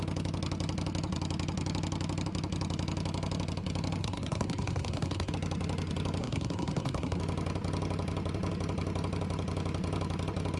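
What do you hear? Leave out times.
Indian Scout Bobber's V-twin idling steadily and loud through short York GP Shorty slip-on mufflers.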